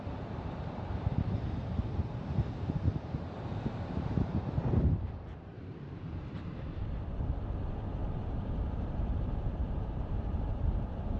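Road and wind noise of a moving vehicle on rough, cracked asphalt: a steady rumble that swells unevenly in the first half, dips about five and a half seconds in, then builds again.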